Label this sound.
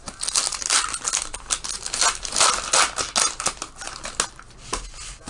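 card pack wrapper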